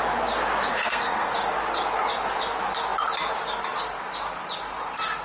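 Light glass-on-glass clinks as a glass jar of red jam is tipped over a double-walled glass and the jam is spooned in: a few separate clinks, with a quick cluster of them about three seconds in.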